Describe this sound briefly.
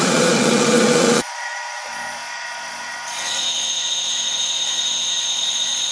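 1941 Bridgeport J-head milling machine running with an end mill side-milling a square bar.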